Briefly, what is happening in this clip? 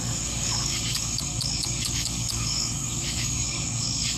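Steady high chirring of insects.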